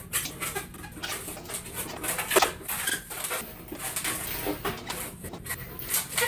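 Long latex modelling balloon squeaking and rubbing as it is twisted and bent by hand, in a string of short, irregular squeaks, loudest about two and a half seconds in.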